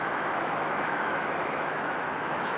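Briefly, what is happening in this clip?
Boeing 777 freighter's GE90 turbofan engines running at low power while the jet taxis slowly before its takeoff roll.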